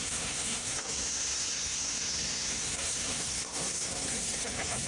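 Sauce-coated chicken 65 sizzling in a metal wok as it is stirred and tossed, with a steady hiss and the ladle clinking against the wok a couple of times.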